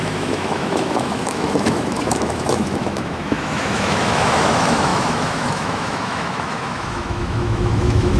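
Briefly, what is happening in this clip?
SUV driving on a gravel road, heard from inside the cabin.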